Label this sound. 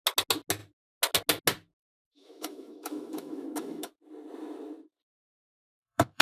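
magnetic balls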